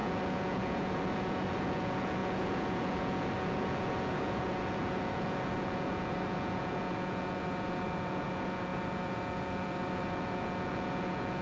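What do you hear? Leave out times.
Electric motor and propeller of a small FPV flying wing in flight, heard from its onboard camera: a loud, steady motor whine over wind rush, holding much the same pitch throughout.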